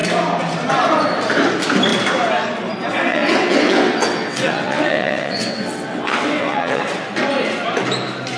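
Small rubber balls bouncing and smacking on a hardwood gym floor, in many separate hits, over indistinct chatter and shouts of students, echoing in a large gym.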